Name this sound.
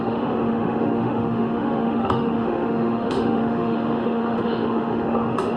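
dog chewing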